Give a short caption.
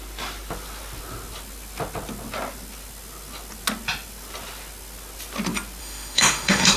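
Scattered light metallic clicks and clinks as a small steel part is handled and set into the jaws of a metal lathe's chuck.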